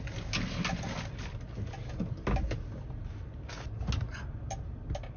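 Scattered light clicks and knocks of objects being handled and set down on a tabletop, among them a wooden hand coffee grinder placed on the table. The loudest knock comes a little under two and a half seconds in.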